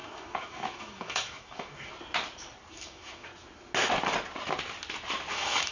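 Hands working on a Lectric XP 3.0 e-bike during assembly: scattered small clicks and knocks from parts and fittings, then one sharp, loud knock about three and a half seconds in followed by a couple of seconds of rattling and rustling.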